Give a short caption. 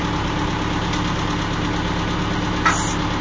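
Engine running steadily at idle, driving the hydraulics of a Forester FC-67 timber crane as it swings a hanging load.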